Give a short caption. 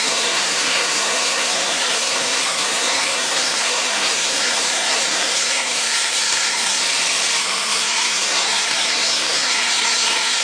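Turmeric crushing and grinding machinery running steadily: a loud, even rush of noise with a constant mechanical hum.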